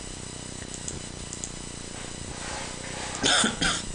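A person coughs twice in quick succession about three and a half seconds in, over a faint steady electrical hum.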